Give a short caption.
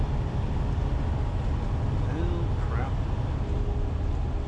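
Steady engine drone and road rumble heard inside a semi-truck's cab at highway cruising speed, with faint steady whining tones over the low rumble.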